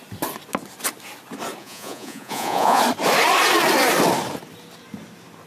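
Handling noise as the recording device is set into the ground: a few sharp clicks, then a loud rubbing scrape lasting about two seconds.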